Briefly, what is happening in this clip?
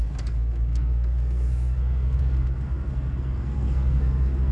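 A car driving at steady speed, heard from inside the cabin: a continuous low rumble of engine and tyres on worn, patched asphalt, with a few faint brief clicks.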